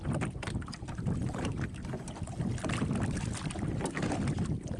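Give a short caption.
Wind rumbling on the microphone over choppy open water beside a small boat, a loud, uneven low roar, with scattered light clicks and knocks from handling at the boat's side.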